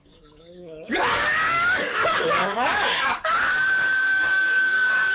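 A faint low voice, then about a second in a loud scream that slides up and down in pitch, breaks off briefly, and becomes one long high-pitched shriek held steady for about two seconds.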